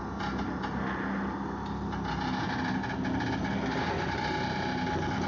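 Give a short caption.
An engine running steadily at idle.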